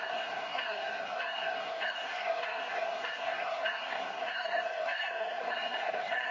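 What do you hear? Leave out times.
Sound system of an O-gauge three-rail model diesel locomotive under way.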